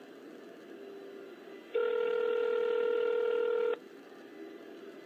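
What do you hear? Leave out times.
Telephone ringback tone heard down the phone line.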